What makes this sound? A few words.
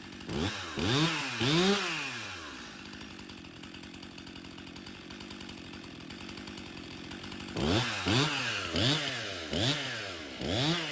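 chainsaw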